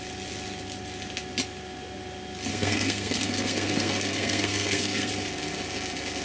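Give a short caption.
High-voltage arcing across a bug zapper grid powered by a microwave oven transformer, burning through an object resting on the wires: a sizzling, crackling buzz over a low transformer hum.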